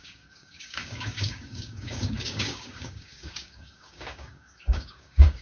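Crisp green onion stalks rustling and tearing as dry leaves are pulled off by hand, then two dull knocks on a wooden cutting board near the end.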